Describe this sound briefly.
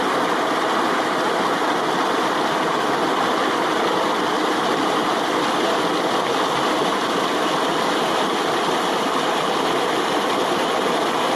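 Spring-fed stream water running in a steady rush.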